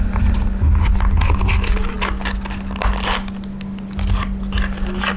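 Paperboard box and small plastic bag being handled and opened: irregular rustling, crinkling and light crackles, with a few soft thumps, over a steady low hum.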